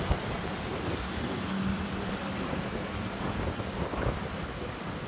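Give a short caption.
A moving tour bus's engine with a steady low hum, and city traffic around it, with wind on the microphone.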